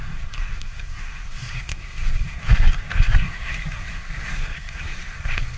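A sledge sliding fast over packed snow, with a steady low rumble and a few sharp bumps and jolts, the loudest about two and three seconds in.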